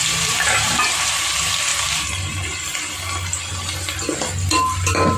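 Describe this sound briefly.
Sliced onions hitting hot oil in a deep aluminium pot.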